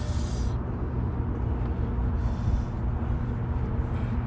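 Steady low rumble of distant road traffic, with a brief hiss near the start.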